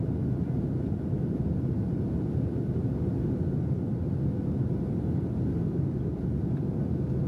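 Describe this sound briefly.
Steady cabin noise of a Boeing 737-700 in flight: the CFM56-7B jet engines and the airflow over the fuselage make a low, even rumble with a faint steady whine above it.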